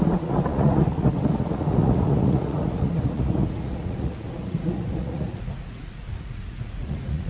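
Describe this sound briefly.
Steady rain with thunder.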